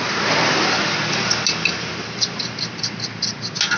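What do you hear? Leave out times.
A paintbrush scrubbing a scooter's centrifugal clutch shoe carrier plate over a metal basin, with light scratching and many small metallic ticks. A few sharper clinks of metal on metal come through.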